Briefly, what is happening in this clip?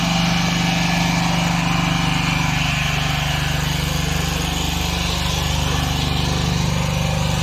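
A steady low mechanical hum under a background of faint voices.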